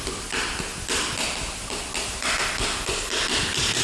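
Chalk writing on a blackboard: about a dozen quiet, irregular sharp taps and short scrapes as the chalk strikes and drags across the board.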